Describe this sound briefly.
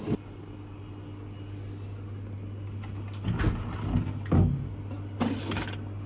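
Steady electrical hum of an opened hot-drinks vending machine.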